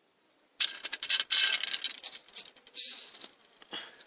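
A quick run of light clicks and clatter from small hard objects knocking together, then a short rustle about three seconds in.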